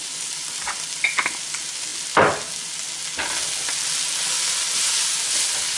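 Sliced onions, bell peppers and mushrooms sizzling in a nonstick frying pan over high heat while they are sautéed and stirred with a spatula. There are a few light knocks, and a sharper knock about two and a half seconds in. The sizzle gets a little louder partway through.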